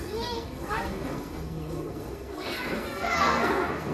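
Young children's voices chattering and calling out, growing louder and busier about three seconds in.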